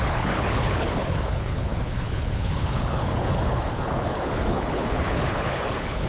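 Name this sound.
ocean waves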